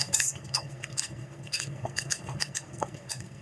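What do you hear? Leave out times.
Raw chicken being mixed with its marinade and ginger-garlic paste in a bowl: irregular soft clicks and scrapes.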